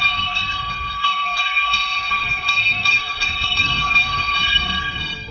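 Metal bells ringing continuously, rapid clapper strikes keeping several ringing tones going at once; the ringing cuts off abruptly near the end.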